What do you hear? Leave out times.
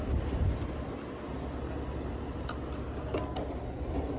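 Cordless 2 CFM vacuum pump running with a steady low hum, pulling a vacuum on the refrigerant lines through the low-side hose.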